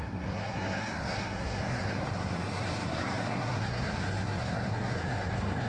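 Jet noise from a Blue Angels F/A-18 Hornet making a low pass, a steady roar that grows louder as the jet comes closer.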